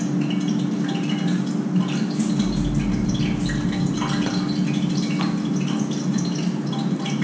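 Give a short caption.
Steady whirring hum of a countertop air fryer's fan running while it cooks, with faint scattered rustles and taps of shark pieces being coated in cornmeal in a plastic tub.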